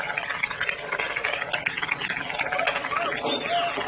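Spectators at a tennis match, many voices at once, laughing and cheering.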